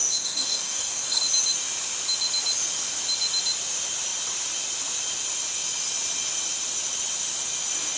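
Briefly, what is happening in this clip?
Tropical forest insect chorus: a steady high-pitched drone.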